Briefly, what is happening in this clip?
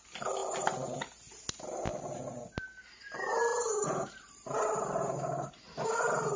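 Dogs play-growling in repeated bursts while tugging on a toy in a game of tug-of-war, with a few short clicks in between.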